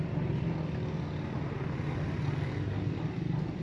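Steady low hum of a running motor, with no change in pitch.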